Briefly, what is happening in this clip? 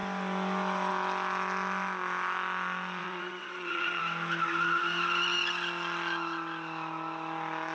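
Car engine held at high revs while its spinning tyres squeal in waves.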